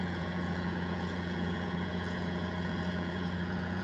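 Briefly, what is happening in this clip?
Diesel engine of a Hitachi Zaxis 210 hydraulic excavator running at a steady speed, an even drone with no change in pitch or level.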